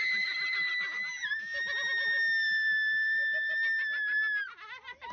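A young woman's long, high-pitched scream, held for about five seconds and dipping slightly in pitch after a second and a half, then a second short scream near the end.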